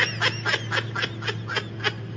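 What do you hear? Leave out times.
A woman giggling in fits of quick, breathy laughs held back to keep quiet.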